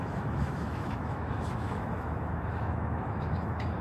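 Steady outdoor background noise with a low rumble and a few faint short ticks.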